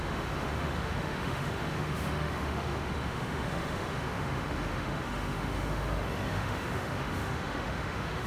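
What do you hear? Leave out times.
Steady road traffic noise from motorbikes and cars streaming along a wide multi-lane city road.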